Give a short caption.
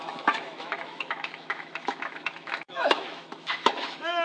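Tennis points on a clay court: sharp racket-on-ball strikes and ball bounces at irregular intervals, with several short, pitched vocal cries from the players on their shots.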